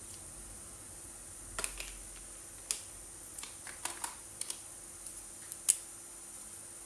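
A series of small, sharp plastic clicks and taps, the loudest about five and a half seconds in: felt-tip markers and their caps being handled while changing colours.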